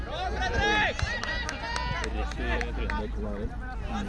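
Several voices shouting and calling out at once across an outdoor pitch as players run in a quadball game, with a few sharp clicks in the middle and a low rumble underneath.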